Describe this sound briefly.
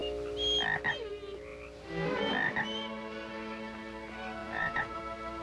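A frog croaking.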